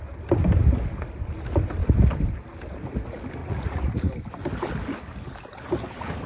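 Wind buffeting the microphone in gusts, loudest about one second and two seconds in, over water splashing around a large canoe being paddled.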